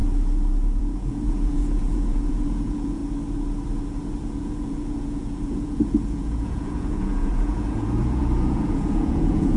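Low, steady rumble of a car heard from inside the cabin. It is quieter while the car waits at a red light and rises again as the car pulls away about seven seconds in.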